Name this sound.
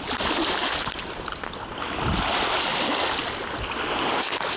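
waves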